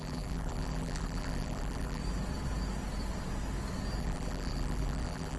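Cricket chirping faintly at an even pace, a little more than once a second, over a steady low hum and hiss.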